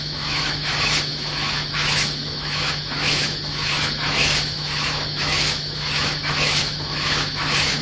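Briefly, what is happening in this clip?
Straight razor stropped on a red latigo leather hanging strop for finishing.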